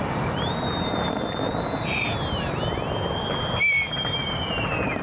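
A large fireworks display going off without pause: a dense wash of crackling and popping bursts, with two long high whistles that slide in pitch over it and a sharper bang about three and a half seconds in.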